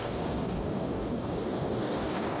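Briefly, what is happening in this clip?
Ocean waves breaking and washing in, fading in from silence.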